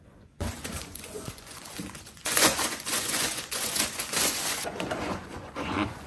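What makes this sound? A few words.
plastic packaging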